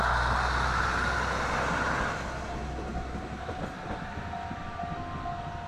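KiHa 110 diesel railcar passing close by: a loud rumble of engine and wheels on the rails, with irregular knocks as the wheels cross rail joints. A steady high tone joins about two and a half seconds in.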